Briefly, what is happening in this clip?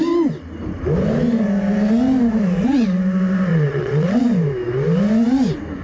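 FPV freestyle quadcopter's four brushless motors (T-Motor F40 III, 2400KV) heard from the onboard camera, their whine swooping up and down in pitch over and over as the throttle is worked.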